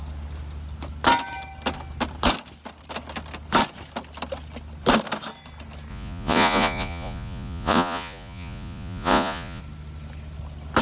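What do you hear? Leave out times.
A spade smashing a glass-fronted picture frame lying in the grass.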